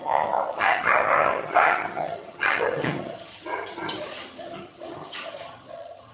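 Dog barking repeatedly, loudest in the first three seconds and fainter after that.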